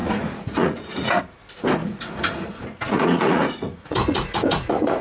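A steel chisel levering a heavy wood lathe, about 220–250 kg, across a tiled floor: irregular scraping, clinking and knocking as the blade is pushed under the base and the machine is shifted a little at a time. About four seconds in, a quick, even run of sharp clicks follows, about seven a second.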